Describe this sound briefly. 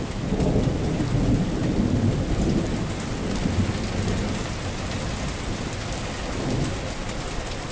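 Heavy rain pouring.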